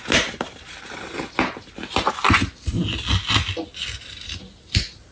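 Paper handling: a planner page rustles and is pressed flat by hand, with about five sharp clicks and taps spread through.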